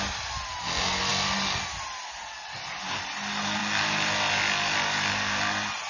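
Corded electric drill running a rotary brush against driftwood, scouring dirt and soft rotten wood from the surface to clean it. A steady motor hum with a hissing scrub, easing off briefly about one and a half seconds in, then running steadily until it cuts off near the end.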